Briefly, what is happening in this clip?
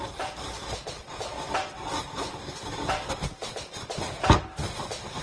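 Paper towels rustling and crinkling as raw chicken breasts are patted dry by hand.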